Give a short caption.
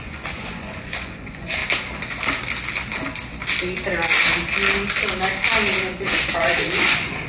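Crinkling and clicking of a plastic medical supply package being handled and opened, in irregular short crackles.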